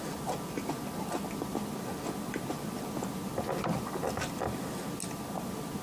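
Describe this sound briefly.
A person chewing a raw Brainstrain chili pepper: scattered crunches and mouth clicks.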